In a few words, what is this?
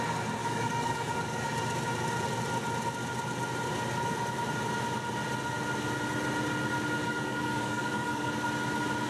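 train horn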